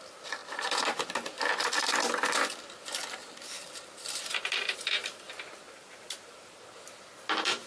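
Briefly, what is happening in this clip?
Irregular clusters of small clattering clicks and rattles.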